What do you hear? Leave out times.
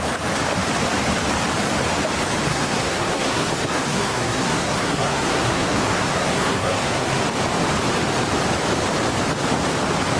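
Mountain stream rushing over rocks: a loud, steady rush of water.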